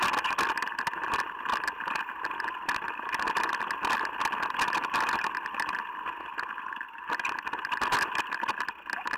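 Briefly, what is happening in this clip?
Mountain bike descending a rough dirt trail. A steady buzz from its drivetrain runs throughout, with constant rattling and knocking from the bike over the bumpy ground.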